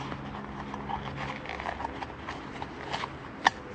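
Small wood fire crackling in the stove under the kettle, with irregular light crackles and one sharp snap about three-quarters of the way through.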